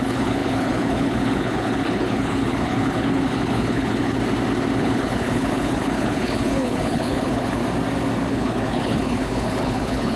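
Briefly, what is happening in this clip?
Heavy diesel engine running at a steady speed, with no revving or change in pitch.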